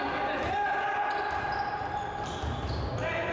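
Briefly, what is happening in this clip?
A basketball being bounced on a hardwood court during live play, echoing in a large sports hall, with voices talking and calling throughout.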